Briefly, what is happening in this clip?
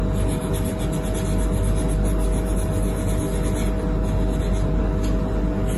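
Yellow felt-tip marker scribbling on a paper plate, faint, in runs of quick short strokes as small squares are filled in, over a steady low background hum.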